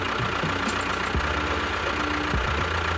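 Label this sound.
tractor engine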